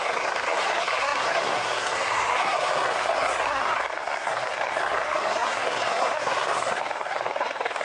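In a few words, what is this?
helicopter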